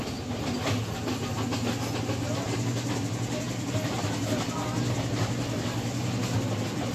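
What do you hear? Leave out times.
Express passenger train hauled by an M6 diesel-electric locomotive, heard from an open carriage window while running. There is a steady low drone under a continuous rumble of wheels on the rails, with a few faint clicks.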